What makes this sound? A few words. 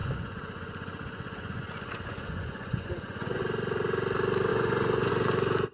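scooter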